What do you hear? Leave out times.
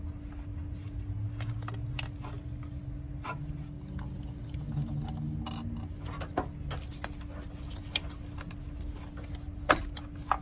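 Scattered clicks and metallic clinks from a socket ratchet and the 10 mm thermostat-cover bolts being undone and handled, over a steady low hum.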